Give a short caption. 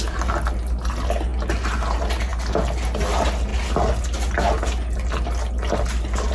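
Penne pasta being stirred into a thick cream-and-Parmesan Alfredo sauce: wet, squelching mixing.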